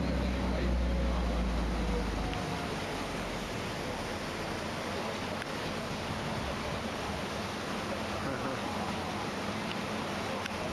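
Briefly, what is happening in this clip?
A boat's engine drones low under the steady rushing of its wake water.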